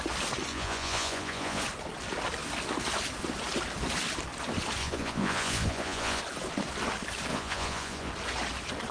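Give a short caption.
Shallow river water rushing and splashing as a wader moves through it, with many short splashes and wind buffeting the microphone.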